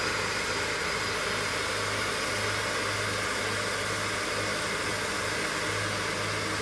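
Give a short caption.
Rail grinding machine grinding newly laid rails, sparks flying from its grinding stones.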